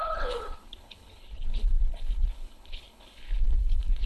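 A rooster crowing briefly at the start, the call falling in pitch, followed by a low rumble on the microphone.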